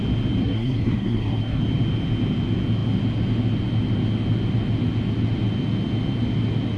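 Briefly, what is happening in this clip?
Boeing 777-300ER's GE90 engines heard from inside the cabin over the wing: a steady low rumble with a thin high whine.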